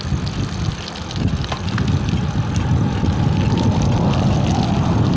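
Wind rumbling on the microphone of a moving bicycle, with road and tyre noise, growing louder about a second in. Scattered light clicks and rattles sound over it.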